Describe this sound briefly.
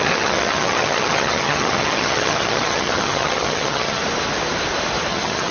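Na Muang waterfall in heavy flow after heavy rain: a steady, loud rush of water pouring down over the rocks into the muddy stream.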